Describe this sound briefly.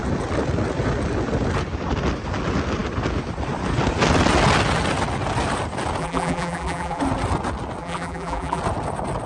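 Moving passenger train: a steady rumble of wheels on the rails with frequent clattering knocks, and wind buffeting the microphone.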